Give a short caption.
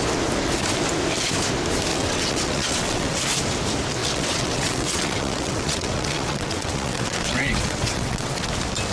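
Wind buffeting the microphone with a heavy low rumble, over scattered sharp crackles and snaps from a small twig fire being fed.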